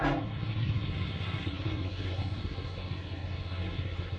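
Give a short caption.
Train horn sounded in a quick run of about five short blasts.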